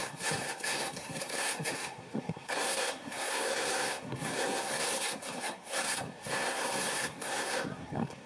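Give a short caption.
Turning gouge cutting the outside of a spinning wooden blank on a wood lathe: a continuous rough scraping hiss of wood being shaved, broken by many brief gaps where the tool eases off the wood.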